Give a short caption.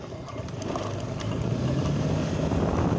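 Motor vehicle driving along a street.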